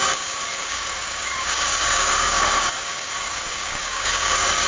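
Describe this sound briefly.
Large bandsaw running and cutting rubberwood boards pass after pass.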